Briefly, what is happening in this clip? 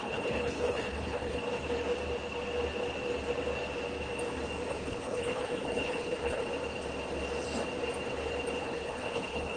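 Metal lathe running while a single-point tool cuts threads into the steel shank of a cast crane hook.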